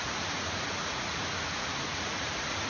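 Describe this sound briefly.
Waterfall cascading over rocks into a pool, giving a steady, even rush of falling water.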